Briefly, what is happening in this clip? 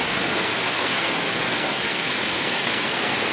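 Heavy downpour: dense rain pouring onto roofs and the ground, a steady, unbroken hiss.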